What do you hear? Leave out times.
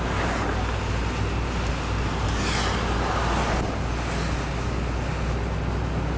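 Steady low rumble of a moving bus and its road noise, heard from inside the cabin.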